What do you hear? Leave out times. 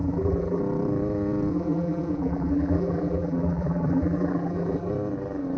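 Dirt bike engine running close to the microphone at a mostly steady pitch while being ridden. The pitch dips and recovers several times as the throttle is eased and reopened.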